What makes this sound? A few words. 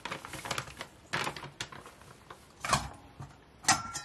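pouring flour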